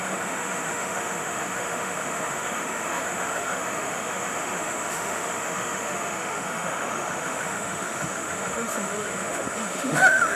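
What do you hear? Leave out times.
Steady running of an idling vehicle engine.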